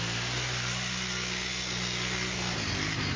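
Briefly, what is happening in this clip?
ATV engine running and revving up and easing off several times, as when a quad is driven hard through deep mud.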